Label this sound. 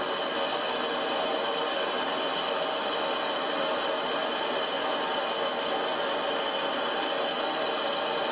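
steam locomotive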